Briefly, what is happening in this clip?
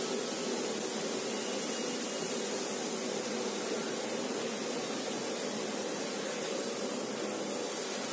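Steady, loud hiss of a fiber laser cutting machine running while it cuts carbon steel sheet, with a faint steady hum underneath.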